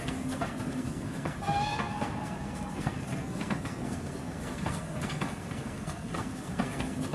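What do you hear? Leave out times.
Passenger train passing close by.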